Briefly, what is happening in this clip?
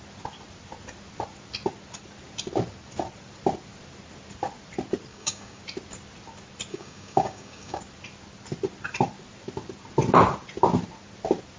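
A dog chewing and gnawing on a bone.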